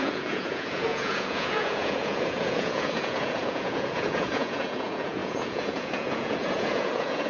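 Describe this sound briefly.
Canadian National freight train cars, tank cars and lumber-loaded flatcars, rolling past close by. Their steel wheels clack over the rail joints under a steady rolling rumble.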